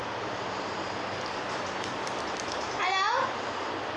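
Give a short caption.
A steady background hiss with a faint low hum, broken by a few short high vocal sounds from a child, one of them a quick rising squeal.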